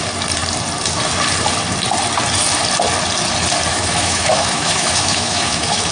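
Sliced onions sizzling in hot oil in an aluminium pressure cooker, stirred with a wooden spoon that scrapes and taps the pot now and then.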